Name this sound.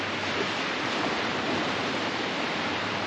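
surf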